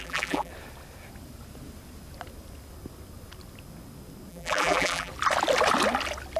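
A released bass splashing in shallow water as it bolts from the hand, two quick splashes close together about five seconds in.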